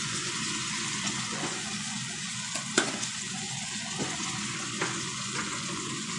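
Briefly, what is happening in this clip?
Hot oil sizzling steadily under a vegetable fritter frying in a nonstick pot, with a few sharp pops of spitting oil.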